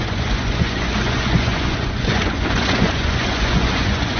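Heavy tropical-storm rain falling on a car, heard from inside the cabin as a steady hiss over a low rumble, with a brief swell about halfway through.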